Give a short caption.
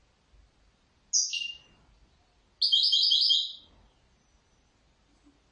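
European goldfinch singing.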